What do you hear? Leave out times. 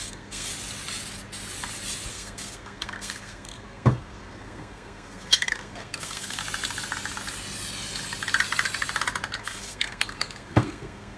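Aerosol spray paint can hissing in many short spurts.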